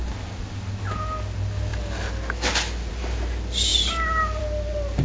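Bengal cat yowling at a dog on the other side of the glass: two long, low, drawn-out calls, each sliding slightly down in pitch, with a short hiss between them. A loud, harsh outburst comes near the end.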